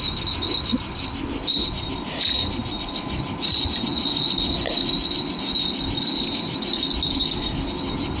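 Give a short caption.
A steady chorus of insects chirring in summer heat: a dense, high, finely pulsing buzz over a low rumble.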